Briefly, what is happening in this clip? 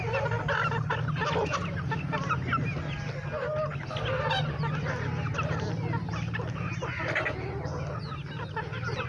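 Flock of free-range desi chickens clucking and calling over one another.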